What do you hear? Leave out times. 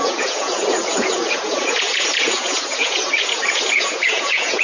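Outdoor garden ambience.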